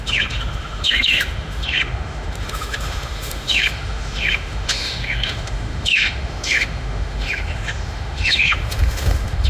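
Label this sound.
budgie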